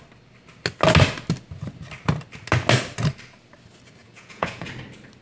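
Clear plastic cutting plates and a manual die-cutting machine being handled after a cut: a string of sharp knocks and clatters as the plate sandwich is pulled out and the machine and plates are set aside on a wooden desk, loudest a little over a second and about two and a half seconds in.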